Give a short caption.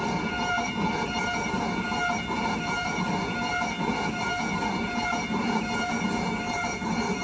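Cerec MC X dental milling machine milling a crown from a tooth block, its burs spinning under a water spray. The sound is a steady machine whine with a few constant tones over a continuous hiss.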